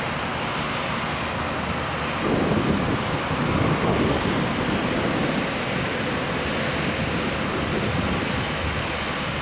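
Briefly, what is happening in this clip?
Airbus A321neo airliner's jet engines running steadily, a continuous rushing noise with a low hum.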